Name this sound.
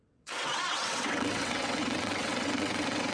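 tractor engine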